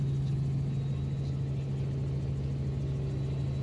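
Helicopter in flight, heard from inside the cabin: a loud, steady drone with a strong deep hum and a faint high whine above it.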